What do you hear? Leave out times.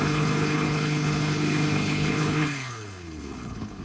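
Mitsubishi TU26 brush cutter's small two-stroke engine idling.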